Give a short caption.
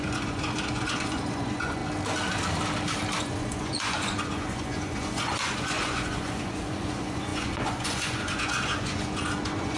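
Glasses clinking and ice rattling as they are handled at a drinks counter.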